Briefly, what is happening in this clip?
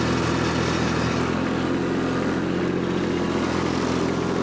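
Kubota B2601 compact tractor's three-cylinder diesel engine running steadily while the front loader works the dirt around a tree stump.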